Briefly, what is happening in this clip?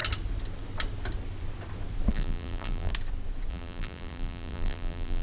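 Scattered light metallic clicks and taps as the halves of a two-piece clutch brake and its fasteners are handled and fitted onto a truck transmission's input shaft.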